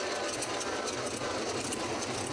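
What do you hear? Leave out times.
Large vintage car engine running steadily with a low, pulsing note, its bonnet open.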